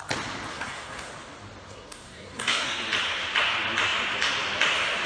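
Table tennis ball clicking off the bats and table in a short rally, about one click every half second. From about halfway a louder steady hiss sets in, with evenly spaced clicks running on through it.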